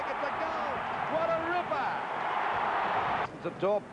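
Football stadium crowd cheering a goal, many voices together in one dense wash of sound that cuts off abruptly about three and a half seconds in.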